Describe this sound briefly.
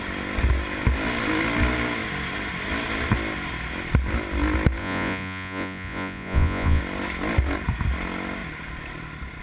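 Off-road motorcycle engine revving up and down again and again as the bike climbs a rocky desert trail, with rocks clattering and sharp knocks from the wheels and suspension hitting the rough ground.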